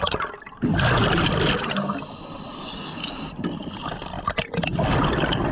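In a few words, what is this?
bubbles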